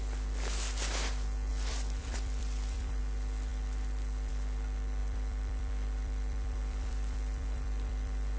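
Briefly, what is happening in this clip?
A quiet, steady low electrical hum with faint hiss.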